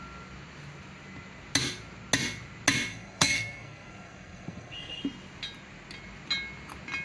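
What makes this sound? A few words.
metal parts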